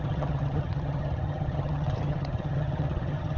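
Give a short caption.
Motorcycle engine running steadily at low speed, a rapid even low pulsing with no change in pace.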